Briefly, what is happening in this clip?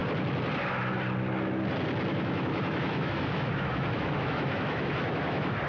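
Propeller warplane engines droning loudly and steadily, the pitch swelling and falling away several times as aircraft pass and dive.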